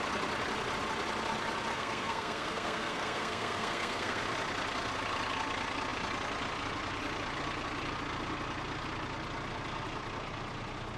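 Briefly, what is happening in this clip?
Dennis Sabre fire engine's diesel engine idling steadily.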